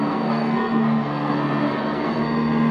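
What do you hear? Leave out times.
Sanitaire SC679J commercial upright vacuum cleaner running on carpet: a steady motor drone over the whir of the brush roll.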